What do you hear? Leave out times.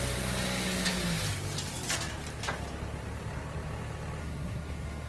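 Loader engine running with a rotary sweeper brush attachment sweeping dusty ground.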